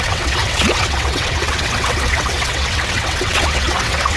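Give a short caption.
Garden pond fountain running steadily, water splashing and trickling into the koi pond, with a few brief sharp sounds at the surface.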